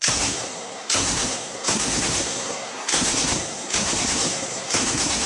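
M60 belt-fed 7.62 mm machine gun firing long automatic bursts, several run together almost without a break, starting about a third of half a second in.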